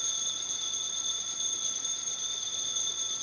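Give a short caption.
Altar bell ringing a steady, high, unbroken tone at the elevation of the chalice during the consecration of the Mass, signalling the elevation.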